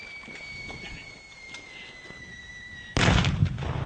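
Artillery simulator going off: a faint whistle that falls slowly in pitch, then a sharp blast about three seconds in, followed by a low rumbling tail.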